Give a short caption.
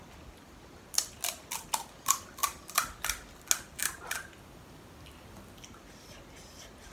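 Hollow fried panipuri (golgappa) shells cracking as they are broken open with the fingers.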